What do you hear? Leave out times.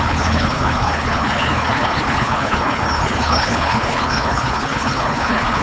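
Steady outdoor background noise, a low rumble with a hiss over it, and faint high chirps of small birds.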